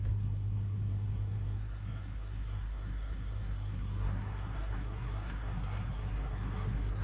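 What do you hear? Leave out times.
Kubota KX057 mini excavator's diesel engine running steadily.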